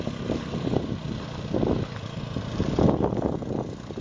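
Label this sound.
ATV engine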